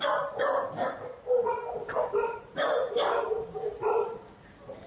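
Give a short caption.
Many dogs barking over one another.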